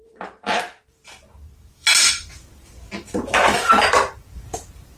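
Plastic drive-belt cover of a push mower being pulled off and handled: scattered clicks, knocks and rattles of hard plastic, the sharpest knock about two seconds in and a cluster of rattles shortly after.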